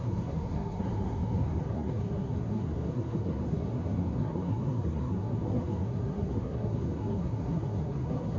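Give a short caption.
Steady cabin roar of an Airbus A330-300 airliner in cruise.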